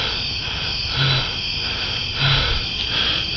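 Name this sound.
insects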